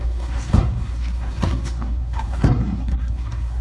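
Third-row seatbacks of a 2017 Toyota Highlander released by their pull levers and folding down onto the cargo floor. A thump comes just under a second in, then a lighter knock, then the loudest thump near three seconds in as a seatback lands.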